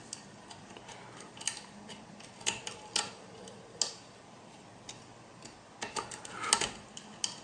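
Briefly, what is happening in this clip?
A lock pick and tension tool bent from a metal hairclip working inside a small cam lock as it is being picked: faint, irregular metallic clicks and ticks with a few short scrapes.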